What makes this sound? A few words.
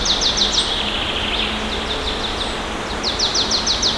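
nature ambience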